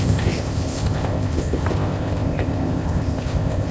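Shopping cart rolling across a store floor: a steady low rumble from its wheels.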